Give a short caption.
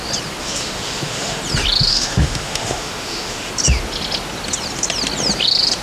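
Birds chirping, with many short high calls and quick falling whistles scattered throughout, over a steady outdoor hiss. A few dull low thumps break in.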